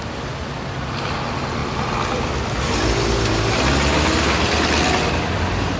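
Road traffic with a light box truck driving past close by: engine and tyre noise grow louder, peak about halfway through, then fade as it goes by.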